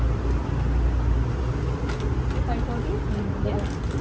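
Busy shop background: a steady low rumble with indistinct voices, and a couple of short clicks, one about two seconds in and one near the end.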